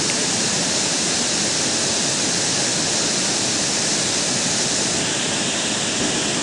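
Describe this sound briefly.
Steady outdoor background hiss, even throughout, with no distinct events.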